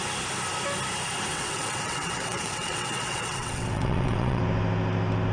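Heavy vehicle engine running as a fire truck drives slowly up a metal loading ramp. About three and a half seconds in, the sound changes to a louder, steady low engine drone.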